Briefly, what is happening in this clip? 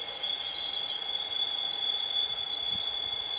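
Bombardier Talent 2 (class 442) electric multiple unit squealing loudly as it brakes, two high steady squeal tones with a faster pulsing tone between them, apparently during a brake test.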